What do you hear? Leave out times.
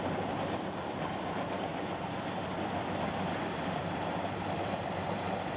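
Sumo Crown rice combine harvester running steadily as it cuts rice: a constant engine drone mixed with the noise of its cutting and threshing machinery.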